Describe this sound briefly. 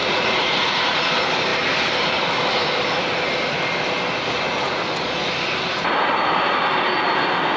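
Boeing 747-400's four turbofan engines running at taxi power, heard from a distance: a steady jet rumble with a thin high whine on top.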